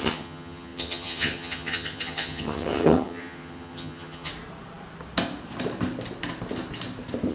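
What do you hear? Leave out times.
Scattered clinks and knocks of small metal parts and an electric fan motor's metal housing being handled on a workbench.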